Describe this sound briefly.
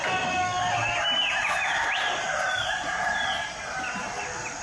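A rooster crowing among many small birds chirping and singing.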